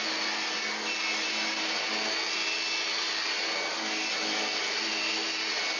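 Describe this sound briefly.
1999 Kirby G5 upright vacuum cleaner running on carpet: a steady motor drone with a fixed-pitch hum under a rushing airflow, swelling and dipping slightly as it is pushed back and forth.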